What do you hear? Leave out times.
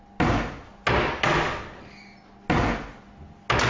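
A wooden door with glass panes banging shut against its frame, seven loud bangs at uneven spacing, each with a long ringing decay and the glass rattling.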